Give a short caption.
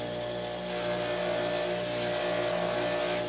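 Old electric bench buffer motor running with a steady hum while a pocket-knife blade is held against its small spinning wheel.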